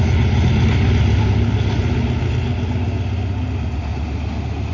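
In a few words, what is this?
diesel locomotive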